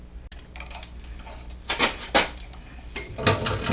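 Sharp metallic clinks from handling a drill chuck and bit on a milling machine: two about half a second apart near the middle, then a cluster of lighter clinks near the end, over a steady low hum.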